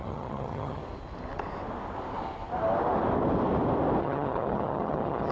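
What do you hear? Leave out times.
Airflow rushing over an action camera's microphone in flight under a tandem paraglider.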